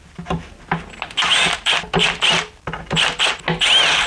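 Cordless power driver whirring in a string of short bursts as it runs screws into a plastic intake manifold, the motor briefly rising and falling in pitch with each pull of the trigger.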